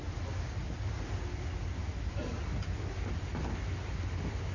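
Steady low engine drone of a passenger boat under way, with wind buffeting the microphone. Faint voices come through about halfway through.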